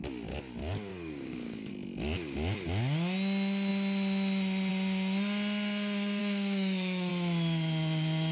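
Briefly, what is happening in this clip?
Two-stroke chainsaw cutting into a dead standing tree at high revs, its pitch sagging and recovering as the chain bites into the wood.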